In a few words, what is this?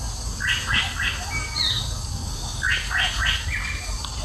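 bird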